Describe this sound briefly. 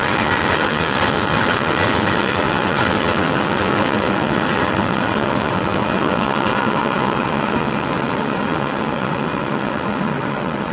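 An intermodal freight train's cars rolling past on the track, a steady rumble and rattle of wheels on rail that slowly fades as the train draws away.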